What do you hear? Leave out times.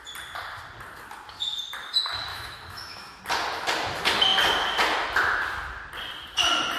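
Table tennis ball being hit back and forth in a rally, clicking off the bats and bouncing on the table, each hit a short high ping.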